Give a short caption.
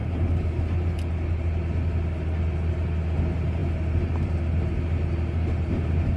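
Farm tractor engine running steadily at a constant speed with a deep, even hum, heard from the driver's seat as the tractor drives across the field.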